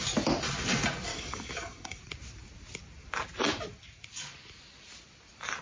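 Scarlet macaws shifting and flapping their wings on a wooden perch: faint rustling and scuffling in short spells, the loudest flutter about three and a half seconds in.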